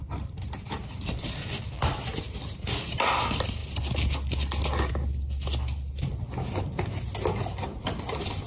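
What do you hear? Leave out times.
Socket wrench and metal tool clicks and clinks, irregularly spaced, as bolts are undone on a motorcycle's front sprocket cover.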